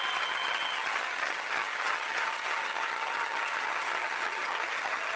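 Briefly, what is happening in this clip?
Sustained applause from a large theatre audience, dense and steady, with scattered voices calling out over it.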